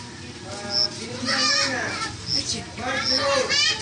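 High-pitched voices calling out twice, about midway and near the end, with a wavering pitch. Under them a short high chirp repeats roughly once a second.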